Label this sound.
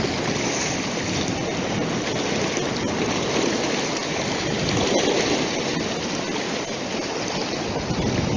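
wind and water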